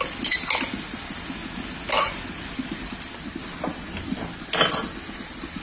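A few last taps of a fork against a glass bowl of beaten egg, then a faint steady sizzle of diced pancetta frying in a pan. Two short metal clatters break in, the second as tongs dip into the pot of boiling spaghetti.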